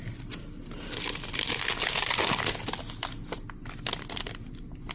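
A foil trading-card pack wrapper being torn open and crinkled in the hands: a dense crackling starts about a second in and lasts about a second and a half. It is followed by a few faint ticks and rustles as the cards are handled.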